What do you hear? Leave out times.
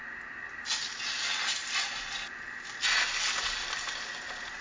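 Egg-battered cutlassfish (hairtail) fillets sizzling in hot cooking oil in a frying pan.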